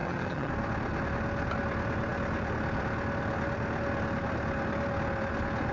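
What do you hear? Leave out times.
Tractor engine running under load while it pulls a mouldboard plough through the soil.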